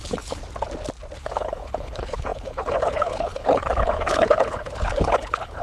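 A dog being bathed: water poured over it and splashing on a metal grate table, then hands scrubbing the wet, soapy coat in a dense, busy rubbing and squelching sound that grows louder through the middle.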